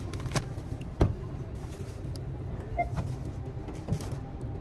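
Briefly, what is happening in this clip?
Groceries being set down on a supermarket checkout counter and conveyor belt, scattered knocks and clacks over a steady low hum. Short checkout scanner beeps sound several times.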